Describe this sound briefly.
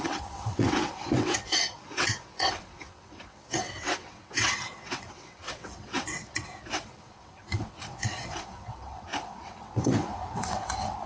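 Metal fork clicking and scraping on a ceramic plate while eating, in short irregular clinks, with soft mouth and chewing sounds between bites.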